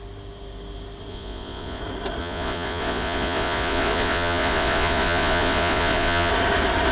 Extractor fan turn on
Wall mounted extractor fan being turned on by pull chord.